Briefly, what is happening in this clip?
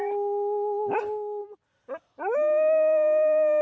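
Dog howling.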